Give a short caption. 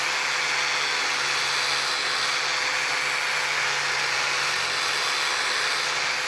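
Electric angle grinder with a sanding pad running steadily as it sands solid jackfruit wood: a constant motor whine over the rasping hiss of the abrasive disc on the wood.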